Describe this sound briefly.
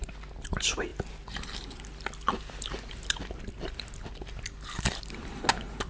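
A person chewing soft, juicy rambutan fruit flesh, with irregular mouth clicks and smacks.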